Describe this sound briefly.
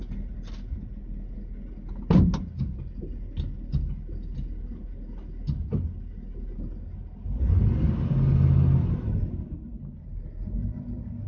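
Inside the cabin of a 1977 Chevrolet Camaro.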